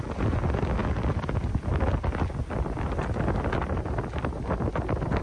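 Non-stop wind buffeting the microphone: a loud, gusty low rumble that rises and falls without a break.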